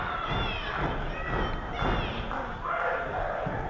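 Live audience members shouting and calling out in a small hall, with dull thumps from the wrestling ring underneath.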